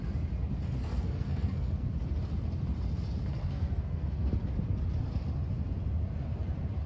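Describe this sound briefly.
Empty grain hopper wagons of a freight train rolling past on the rails, a steady loud rumble of wheels on track with occasional brief high squeals.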